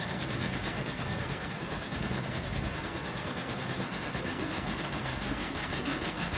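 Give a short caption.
Red watercolour pencil shading on paper.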